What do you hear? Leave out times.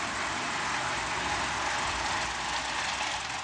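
Vintage tinplate 0 gauge toy train running on tinplate track: a steady metallic rattle of wheels and coaches.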